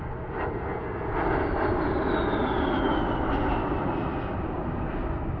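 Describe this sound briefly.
Military aircraft flying past.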